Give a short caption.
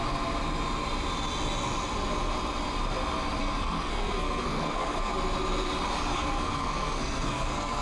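Micro quadcopter motors and propellers whining steadily, the pitch wavering up and down as the quad speeds up and slows, over a constant low hum.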